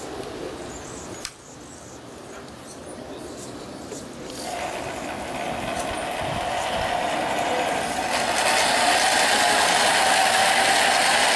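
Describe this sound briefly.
Live-steam R/C model tank with twin steam engines driving its geared tracks.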